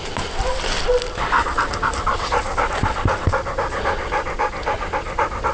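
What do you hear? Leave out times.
Hunting dog panting in quick, steady breaths.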